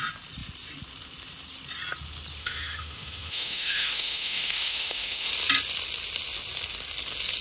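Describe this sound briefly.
Veal chunks and chopped onions sizzling in oil on a wide flat iron pan over a fire. A metal slotted spatula scrapes and taps across the pan in a run of sharp strokes.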